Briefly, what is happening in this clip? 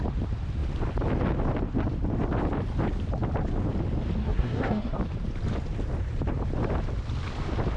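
Wind buffeting the camera microphone over sea water surging and splashing around rocks and kayak paddles.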